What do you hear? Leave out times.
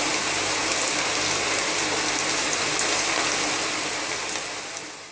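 Pot of curried goat simmering in thick gravy.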